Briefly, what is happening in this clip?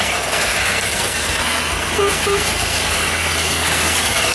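HO-scale slot cars running laps on the track: a steady whir from their small electric motors over a low, even hum.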